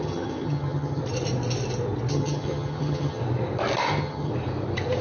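Metal bangles clinking against each other as they are handled: a few light clinks, then one louder clink about four seconds in.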